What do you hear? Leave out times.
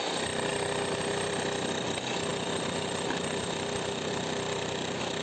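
DCK 11 kg electric demolition hammer chiselling concrete, hammering steadily without a pause.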